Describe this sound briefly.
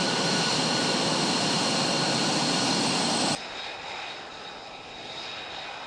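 F-35A Lightning II's Pratt & Whitney F135 turbofan running loud at taxi power, a jet rush with several high whining tones that slowly fall in pitch.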